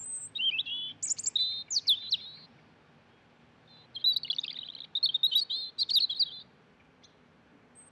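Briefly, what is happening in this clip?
European robin singing.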